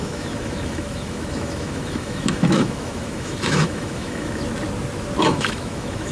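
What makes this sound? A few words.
outdoor ambience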